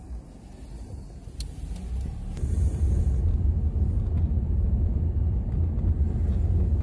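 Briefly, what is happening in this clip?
Car interior driving noise: a steady low engine and road rumble heard from inside the cabin.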